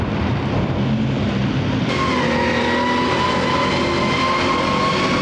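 Tracked armoured personnel carrier of the M113 type driving past: a loud steady engine with the running gear of its tracks. A steady high whine joins in about one and a half seconds in.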